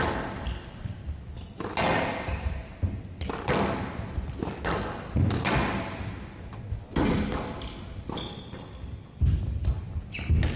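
A squash rally on a glass court: the ball is struck by rackets and rebounds off the walls in sharp, echoing hits about every one to two seconds. The hits come in quick pairs near the end.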